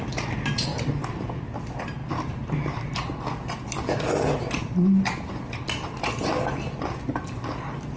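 Many small clicks and scrapes of a metal spoon mixing yeolmu kimchi bibimbap in a stainless steel bowl, mixed with chewing sounds, and a brief louder noisy burst about halfway through.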